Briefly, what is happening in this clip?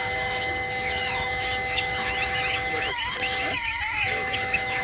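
Forest ambience: birds chirping and calling over a steady insect drone, with a high chirp repeating at an even pace.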